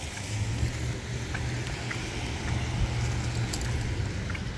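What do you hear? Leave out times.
A car passing on the wet road.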